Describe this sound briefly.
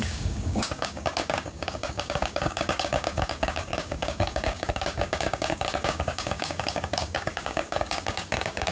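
Rapid, dense fingernail tapping and scratching on the lid of an eyeshadow palette case.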